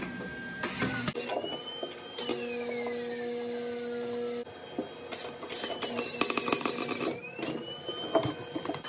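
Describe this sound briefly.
Wire-feed (MIG) welder laying short beads on thin steel.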